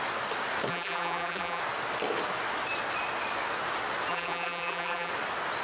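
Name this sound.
outdoor ambience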